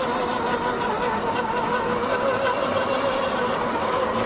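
Simulated engine sound from an RC crawler's engine sound module, running steadily with a slightly wavering pitch as the scale Defender drives.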